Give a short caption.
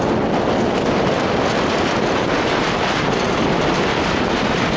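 Strong wind buffeting the microphone, a loud steady rushing with no let-up, over choppy water.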